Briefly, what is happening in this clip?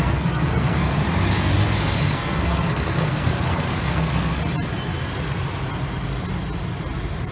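Street traffic heard from above: a steady rumble of cars and a scooter driving past.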